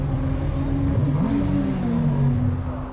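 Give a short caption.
Suzuki GSX-R750 inline-four sport bike engine running at low road speed, its revs repeatedly rising and falling as the throttle opens and closes.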